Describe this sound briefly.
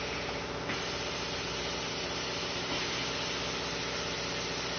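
Castaly PRO 510 b CNC router station running steadily: a constant machine hum with a hiss over it while a board is moved onto its table.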